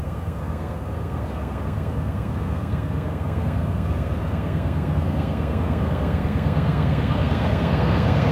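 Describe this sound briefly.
BNSF freight train with GE C44-9W diesel locomotives approaching, the engines' rumble growing louder.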